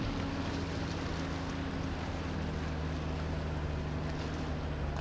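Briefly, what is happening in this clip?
Four-wheel-drive safari vehicle's engine running as it drives along a rough, muddy dirt track, with steady road and tyre noise.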